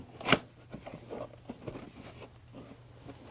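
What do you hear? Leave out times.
Cardboard boxes being handled.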